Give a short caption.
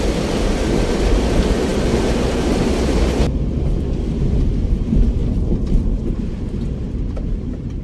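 Heavy rain drumming on the roof and windshield of a Daihatsu Terios, heard from inside the cabin over the low rumble of the moving car.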